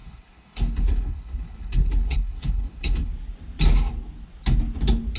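Irregular sharp clicks and light knocks from hand work on metal pipe fittings, over a low rumble, starting after a quiet first moment.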